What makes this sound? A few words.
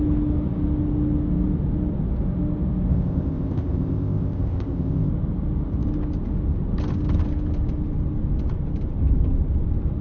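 truck engine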